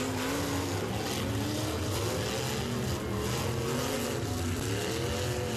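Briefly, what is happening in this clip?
Demolition derby cars' engines revving up and down, several at a time, over a continuous low rumble.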